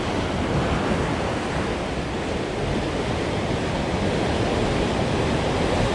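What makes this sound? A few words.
ocean surf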